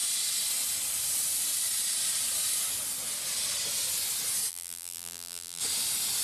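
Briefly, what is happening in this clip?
Steam hissing from a miniature live-steam locomotive.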